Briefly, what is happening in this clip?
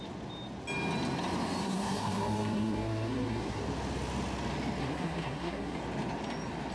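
City street traffic around the 1913 Oslo tram no. 87, with people's voices now and then.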